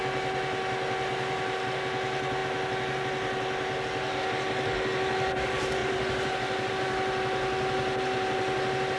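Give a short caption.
A steady mechanical hum with two constant tones, unchanging in pitch and level throughout.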